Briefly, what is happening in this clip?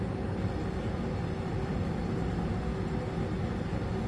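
BMW M42B18 1.8-litre four-cylinder engine running steadily at idle under a MegaSquirt ECU, with ignition timing the owner says is not right.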